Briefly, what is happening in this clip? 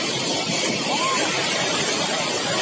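Monsoon floodwater rushing in a steady, turbulent torrent, with a couple of faint voices calling out over it.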